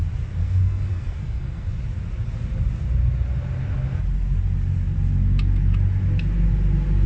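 A steady low rumble, with three light metallic clicks about five and a half to six and a half seconds in as small parts of the distributor's contact point are handled.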